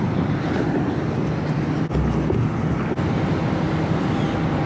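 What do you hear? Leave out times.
Steady low hum of an idling vehicle engine over outdoor traffic noise, with a few brief low rumbles.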